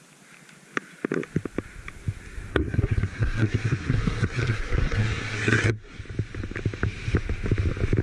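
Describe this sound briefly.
Skis sliding fast through powder snow, with wind rushing over the camera's microphone.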